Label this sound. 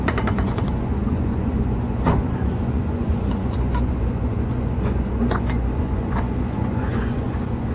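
fuel bottle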